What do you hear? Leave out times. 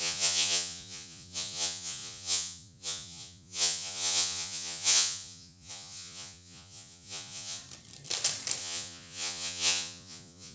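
Plastic 3x3 Rubik's cube being turned fast by hand: quick bursts of clicking and clacking as the layers snap round.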